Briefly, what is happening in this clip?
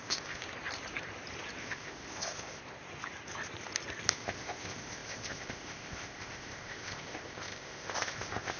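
Footsteps and puppy paws on a dirt and gravel trail: irregular light crunches and clicks over a faint steady hiss.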